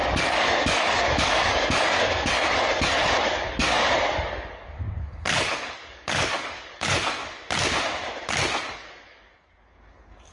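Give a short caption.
Shotgun fire in a practical shooting stage.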